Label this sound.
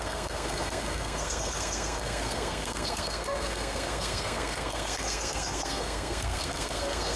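animal call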